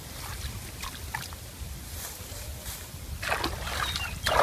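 Hands pulling at reeds and sticks in shallow muddy water: small rustles and drips, then two louder splashes, one about three and a half seconds in and a bigger one near the end. A steady low rumble runs underneath.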